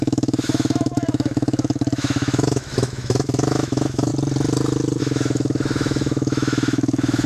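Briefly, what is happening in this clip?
Kawasaki KLX110 pit bike's small single-cylinder four-stroke engine running steadily at low revs.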